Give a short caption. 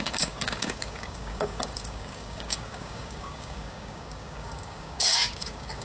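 Light metal clinks and clanks as a metal kettle is set onto a Trangia spirit stove inside an aluminium windscreen.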